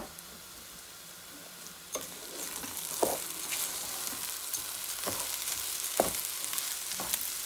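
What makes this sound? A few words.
frying rice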